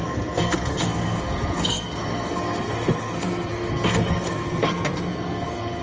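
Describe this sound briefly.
Vertical hydraulic briquetting press for metal shavings running: a steady hum and whine from its hydraulic power unit.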